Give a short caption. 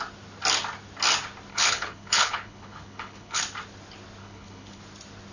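Ratchet wrench turning the mounting screws of a supported linear rail on an aluminium CNC router frame.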